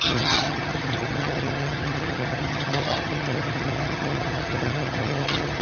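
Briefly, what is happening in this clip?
Spatula scraping and knocking against a wok while stirring prawns simmering in chili sauce.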